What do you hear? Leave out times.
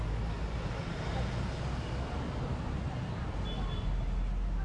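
Street traffic at a busy intersection: passing motorbikes and other vehicles with people's voices in the background.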